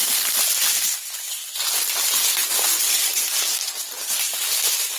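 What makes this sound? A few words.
plastic bag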